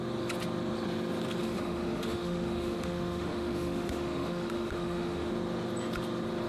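A motor running steadily, a constant hum, with scattered light clicks and taps on top.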